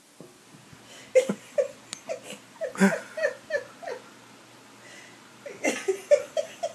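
A person laughing in quick short giggles, in two runs with a pause of about a second and a half between them.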